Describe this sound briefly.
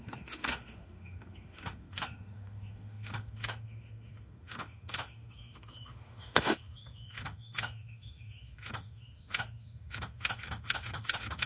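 Ticking from the starting system of a 2006 Ford E-450 bus with a 6.0-litre diesel as the key is turned with a jump box connected.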